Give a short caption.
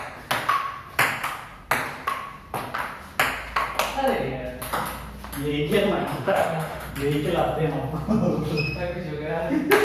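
Table tennis rally.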